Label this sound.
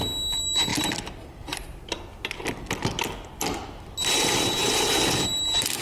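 impact driver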